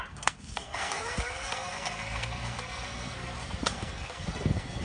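A motor running, winding up in pitch about a second in and then holding a fairly steady hum. A couple of sharp clicks sound over it, one early and one near the end.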